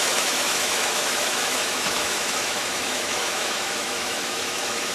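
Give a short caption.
Venison steaks sizzling in a hot skillet, the frying hiss slowly dying down.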